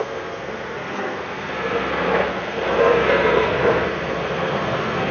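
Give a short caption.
AgustaWestland Merlin military helicopter flying low overhead.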